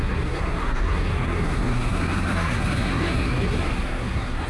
Xinsheng Rd., Taitung City - walking in the street
Walking on the street, Traffic Sound, Binaural recordings, Zoom H4n+ Soundman OKM II ( SoundMap2014016 -19)
Taitung City, Taitung County, Taiwan, 16 January 2014